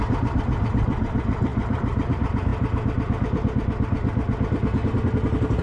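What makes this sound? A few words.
boat engine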